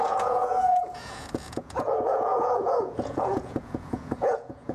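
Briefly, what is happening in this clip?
A dog barking repeatedly and excitedly, with knocks on a wooden front door.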